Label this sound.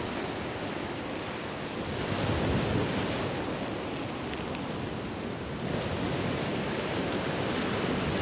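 ocean waves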